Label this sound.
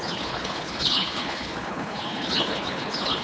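bird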